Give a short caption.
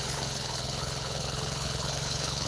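Small petrol engine of a walk-behind rotary tiller running steadily as its tines churn through soil.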